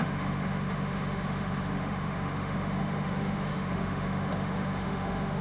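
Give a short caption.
JCB 3DX backhoe loader's diesel engine running at a steady speed while the backhoe arm digs and dumps soil. A few sharp knocks cut through it.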